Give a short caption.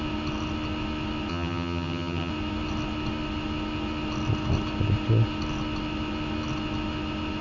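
Steady background hum with several fixed tones over an even hiss, like a computer's fan and electrical hum picked up by the recording microphone.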